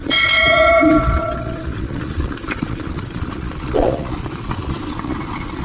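A metal object is struck once and rings for about a second and a half. It is followed by a single sharp knock about three and a half seconds in.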